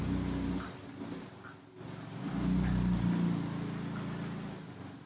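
A motor engine running close by, swelling loud twice and fading out near the end, with a few faint short high squeaks over it.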